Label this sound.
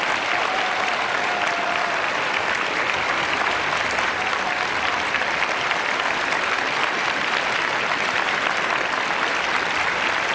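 crowd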